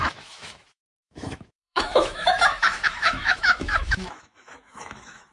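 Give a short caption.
People laughing in quick pulses, in two stretches with a brief silent gap between. The sound is fainter in the later part.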